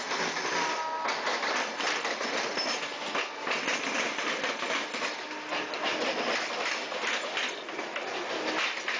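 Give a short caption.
Wheels of Mumbai suburban EMU trains running at speed side by side, clattering over rail joints and points in a loud clickety-clack.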